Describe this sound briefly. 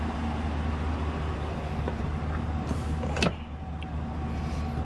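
Chevrolet Silverado 2500HD's V8 idling, heard from inside the cab as a steady low hum.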